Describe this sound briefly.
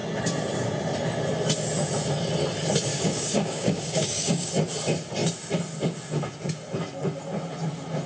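Steam train approaching and passing.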